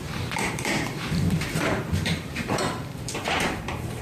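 Footsteps walking through the house, a soft knock about every two-thirds of a second, with one sharper knock about half a second in.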